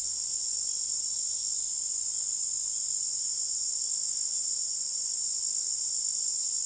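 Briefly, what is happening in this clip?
Insects chirring in a steady, unbroken high-pitched drone.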